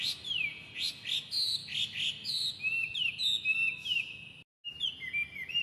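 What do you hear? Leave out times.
Caged poksay laughingthrush singing: long runs of rapid, repeated downward-sweeping whistled notes, broken by short pauses.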